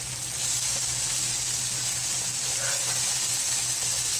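Chicken strips, sliced onions and bell peppers sizzling steadily in a hot pan, stirred with a slotted spatula.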